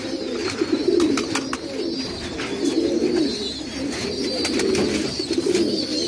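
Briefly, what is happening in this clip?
A flock of domestic fancy pigeons cooing, many low coos overlapping without a break.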